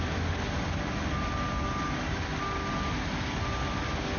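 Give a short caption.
Diesel engines of a Cat asphalt paver and the dump truck feeding it running steadily.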